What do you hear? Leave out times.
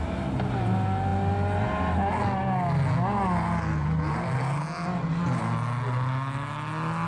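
Race car engine pulling hard through a slalom course, the revs climbing and dropping several times as it accelerates, brakes and changes gear.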